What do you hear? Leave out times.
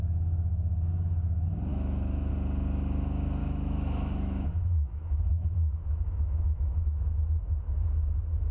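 Buick Stage-1 455 V8 running at a standstill, heard from inside the car: a heavy low rumble.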